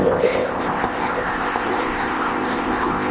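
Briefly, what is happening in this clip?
A child diving into an indoor swimming pool.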